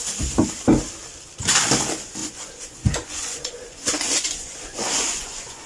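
Unpacking handling noise: plastic bubble wrap rustling in short swishes and a few dull knocks as a keyboard is lifted out of its hard carrying case and set aside on a wooden desk.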